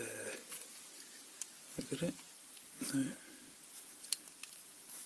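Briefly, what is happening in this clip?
Scattered light metallic clicks and scrapes from a tensioner and pick wire working the levers inside an FB 14 four-lever padlock while it is being picked, with a few short low murmured vocal sounds from the picker between them.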